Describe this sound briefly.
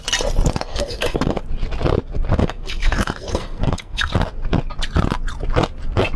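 A thin, clear sheet of ice being bitten and chewed close to a clip-on microphone.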